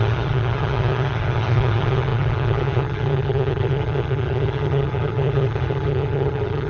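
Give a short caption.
Diesel engine of a big articulated four-wheel-drive tractor running steadily.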